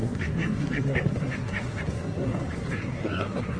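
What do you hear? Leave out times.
Mallards quacking in a series of short calls, with a few longer calls from Canada geese, over a steady low background noise.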